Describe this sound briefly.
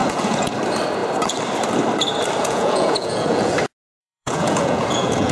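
Badminton doubles rally: sharp racket strikes on the shuttlecock and shoe squeaks on the court floor over a steady murmur of voices in the hall.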